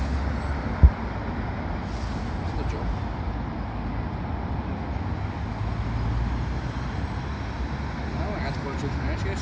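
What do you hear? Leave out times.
Steady low engine rumble in the distance.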